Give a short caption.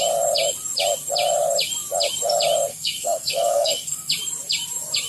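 Spotted doves cooing.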